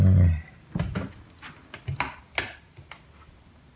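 Footsteps on a garage's concrete floor: a handful of sharp clicking steps at an uneven pace, dying away in the last second. A short low hum, like a voice, comes first.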